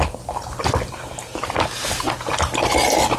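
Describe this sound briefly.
Close-miked eating.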